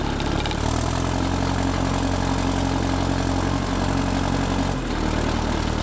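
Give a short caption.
Bulldozer engine running loud and steady while the machine crawls down a muddy trail, its engine note changing several times along the way.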